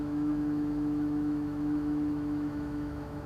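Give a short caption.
A woman humming a long, steady closed-lip "Mmm".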